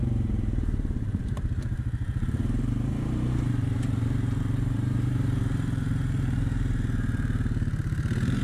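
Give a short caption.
2014 Honda Rancher 420 ATV's single-cylinder four-stroke engine running under throttle.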